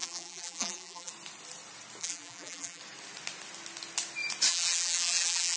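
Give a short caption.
Cumin seeds, dried red chillies and a bay leaf sizzling in hot oil in a frying pan, easing off, with scattered sharp pops and crackles as the seeds splutter.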